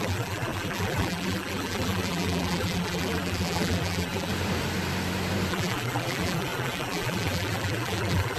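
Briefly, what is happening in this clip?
Heavy rain pouring steadily, a dense hiss.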